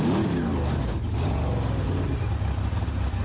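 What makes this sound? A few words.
race car engine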